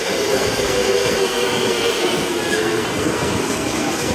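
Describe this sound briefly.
Electric commuter train running in alongside the platform and slowing, with squealing tones and a falling whine as it brakes.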